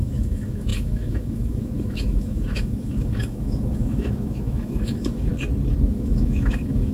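Soft chewing of egg-roll kimbap, with scattered small clicks as wooden chopsticks pick a slice from a paper bowl, over a faint steady low hum.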